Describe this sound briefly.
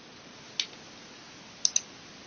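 Computer mouse button clicking a few times, faintly, several of the clicks in quick pairs, with near silence between them.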